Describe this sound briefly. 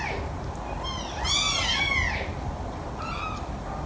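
Several 3.5-week-old kittens mewing, a run of short high-pitched calls one after another.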